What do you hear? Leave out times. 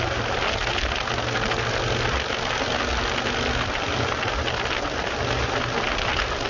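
Heavy wind rush buffeting the microphone on a motorcycle at highway speed, with the engine running steadily underneath.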